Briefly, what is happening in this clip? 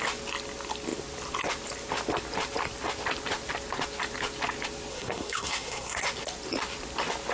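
Large green grapes being bitten and chewed close to a clip-on microphone: crisp skins popping and juicy crunching in quick, irregular clicks, with a few louder bites scattered through.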